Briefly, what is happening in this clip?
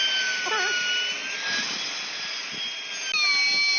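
Makita trim router running at high speed with a high-pitched whine. The whine sags in pitch while the bit cuts grooves into the wood block and climbs back when the cut eases, a couple of times over.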